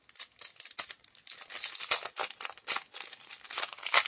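Clear plastic wrap crinkling and crackling as it is handled and pulled off a small red plastic piece. The crackles are quick and irregular, sparse at first and thicker from about two seconds in.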